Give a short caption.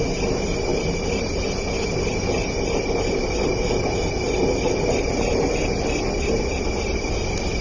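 Night chorus of crickets and other insects in the grass: a steady, high-pitched trilling that pulses in an even rhythm.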